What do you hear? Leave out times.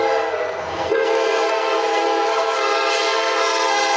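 Horn of a Norfolk Southern GE C40-9W diesel locomotive sounding for a grade crossing: one long blast, a brief break.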